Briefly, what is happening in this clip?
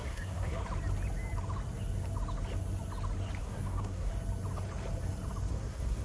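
Wetland wildlife ambience: many short, scattered chirps and calls over a steady low hum.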